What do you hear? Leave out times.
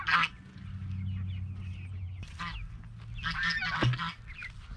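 Domestic geese honking in a run of short calls.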